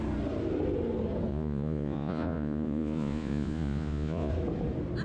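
Dodge Challenger driving slowly past, its engine running steadily, with the note rising and falling slightly as it goes by and other parade vehicles idling along behind it.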